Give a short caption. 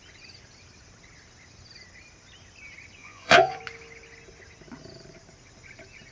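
A single air rifle shot.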